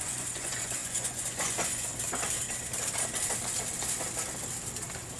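Electric motor salvaged from a wheelchair humming steadily as it drives a homemade remote gate opener, with light irregular clicks and ticks from the cable-and-pulley drive.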